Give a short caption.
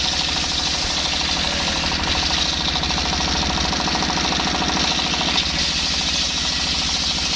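Single-cylinder stationary diesel engine running steadily, driving a circular saw blade that rips lengthwise through a hard coconut-wood log.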